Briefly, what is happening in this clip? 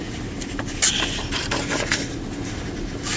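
A hardcover library book being handled.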